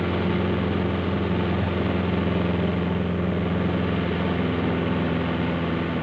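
Single-engined light aircraft's piston engine and propeller droning steadily from inside the cabin, with the throttle opened to hold a steep turn.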